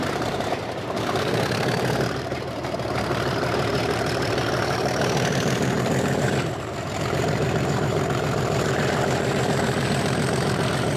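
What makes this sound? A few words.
diesel locomotive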